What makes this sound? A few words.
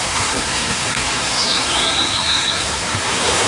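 stream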